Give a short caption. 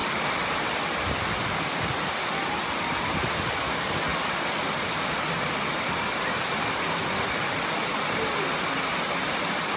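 Heavy rain and floodwater rushing through a street: a steady, loud, unbroken rush of water.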